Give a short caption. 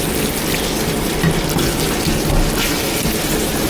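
Spinach and artichoke hearts sizzling in butter in a stainless pan as a wooden spoon stirs them.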